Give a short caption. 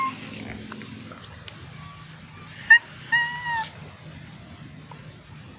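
White cat meowing.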